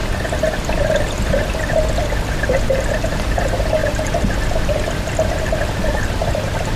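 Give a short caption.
Steady flowing, bubbling water heard underwater in a goldfish pond, with a fluttering mid-pitched bubbling over a low rumble, unchanging throughout.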